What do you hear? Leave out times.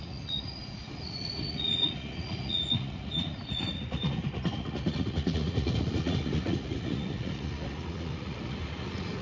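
GO Transit commuter train pulling out of the station: a steady low engine hum under rolling rail noise.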